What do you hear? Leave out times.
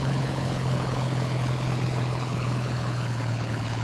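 Diesel farm tractor engine held at full throttle under heavy load, pulling a weight-transfer sled at a steady pitch.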